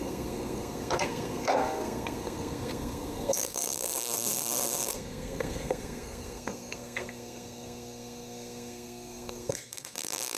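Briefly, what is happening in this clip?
MIG welder laying short tack welds on steel.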